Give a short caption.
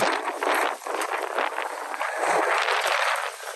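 Gusty wind buffeting the phone's microphone in uneven swells, with tree leaves rustling. A few sharp knocks come in between.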